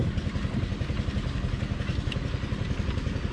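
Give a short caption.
A small engine idling steadily with a fast, even putter, with a few light knocks.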